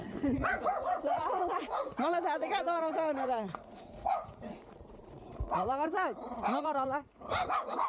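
Several small white dogs barking behind a fence, in repeated bouts with a quieter pause in the middle.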